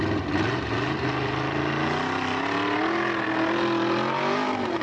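Formula Offroad buggy's engine revving hard as the car climbs a steep dirt hill, its pitch rising steadily through the middle and bending down near the end.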